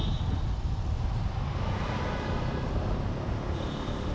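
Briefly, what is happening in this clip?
Steady low rumble of wind on the microphone and street traffic while moving along a town street.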